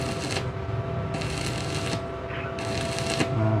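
Electric arc welding: the arc crackles and sizzles in three bursts of about a second each, with short breaks between them as the weld is laid in short runs.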